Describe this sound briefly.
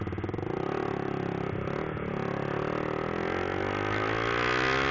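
Suzuki GSX-R150's single-cylinder engine running through an aftermarket CLDX Monster exhaust while being ridden, heard from the rider's seat.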